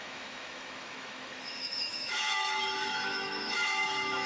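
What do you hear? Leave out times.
Steady hiss with faint low humming tones.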